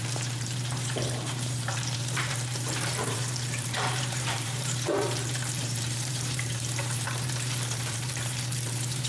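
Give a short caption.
Flour-dredged chicken pieces deep-frying in an electric deep fryer's basket, the oil at about 180 °C sizzling hard with a steady crackling hiss, the vigorous bubbling of the first minutes of frying.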